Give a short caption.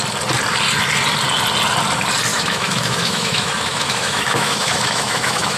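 Chicken curry with tomatoes and masala sizzling in a wok while a wooden spatula stirs and scrapes it, with a few sharp knocks of the spatula against the pan. The masala is being bhuna-fried over medium heat as the tomatoes cook down.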